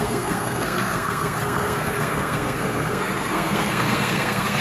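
Pittman DC91 motor and gearing of an HO scale Hobbytown E7 model diesel locomotive running steadily as the chassis rolls along the track on a test run, getting a little louder in the second half.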